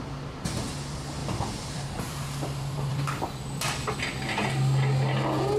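Automated film roll wrapping machinery running: a steady low hum with hissing, several clicks and knocks as rolls move along the roller conveyor, and a rising whine near the end, after which the hiss gets louder.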